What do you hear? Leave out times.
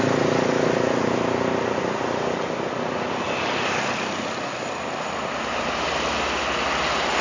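Heavy diesel trucks passing close on a highway.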